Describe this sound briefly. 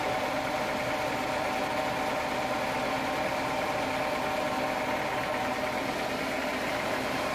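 Band sawmill running with its blade cutting lengthwise through a hardwood timber: a steady machine drone with a whine.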